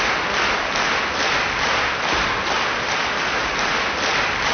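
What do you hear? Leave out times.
Concert-hall audience applauding.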